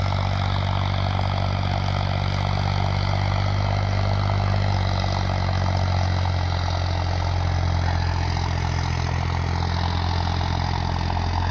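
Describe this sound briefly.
Farmtrac 60 tractor's diesel engine running steadily under load as it pulls a tillage implement across a field.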